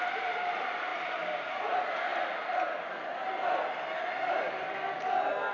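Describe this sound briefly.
A badminton doubles rally in a large hall: rackets striking the shuttlecock and shoes squeaking on the court floor, with voices echoing around the hall throughout.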